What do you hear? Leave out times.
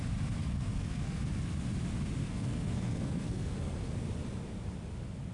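Heavy surf from a distant hurricane's swell, breaking and rushing on the beach as a continuous roar, with wind rumbling on the microphone.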